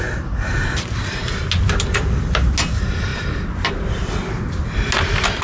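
Scattered light metallic clicks and clinks of hand tools being handled, with three sharper clicks close together near the end.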